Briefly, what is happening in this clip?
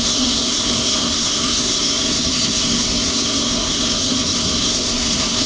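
Brodbeck Ironworks 2x72 belt grinder running with a 40-grit Combat Abrasives belt, grinding the AEB-L stainless blade of a chef knife: a loud steady hiss and hum.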